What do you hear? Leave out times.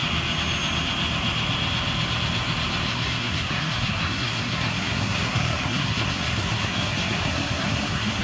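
Wheel loader with a front-mounted Snogo snow blower running steadily, its diesel engine droning under load as the blower chews through a snowbank and throws the snow into a dump truck. The truck's engine runs alongside.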